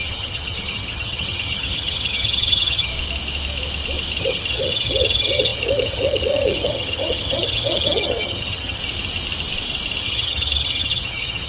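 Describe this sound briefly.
Night insect chorus: crickets and bush-crickets trilling in short repeated pulses.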